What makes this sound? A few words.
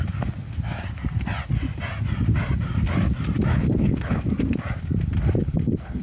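horse hooves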